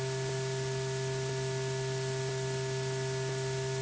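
Steady low hum from an old film soundtrack, with a few fainter higher tones over a hiss and a faint tick about once a second.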